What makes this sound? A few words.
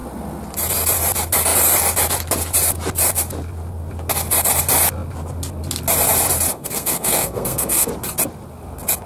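spray paint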